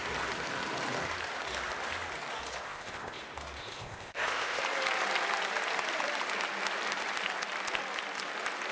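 Audience applauding: dense, steady clapping. About three and a half seconds in it cuts abruptly to louder clapping.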